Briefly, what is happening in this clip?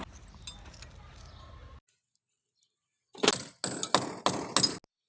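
Sharp metal clicks of a T-handle box spanner working the bolts of an air-conditioner outdoor-unit wall bracket.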